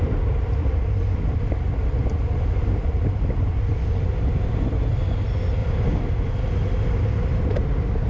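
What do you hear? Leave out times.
Wind buffeting the camera microphone of a bicycle moving at race speed: a steady, loud low rumble.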